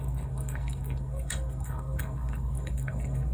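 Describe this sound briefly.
A cat chewing and smacking on wet cat food: many small irregular wet clicks.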